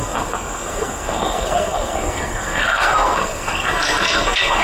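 Orangutan vocalising: a noisy call without a clear pitch that grows louder from about halfway through.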